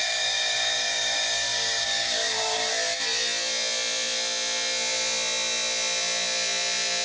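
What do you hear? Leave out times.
Abrasive cut-off disc of an SM Stahl robotic fettling machine spinning and grinding through the gate of a femoral casting to cut it from the casting tree, a steady high whine with a grinding hiss.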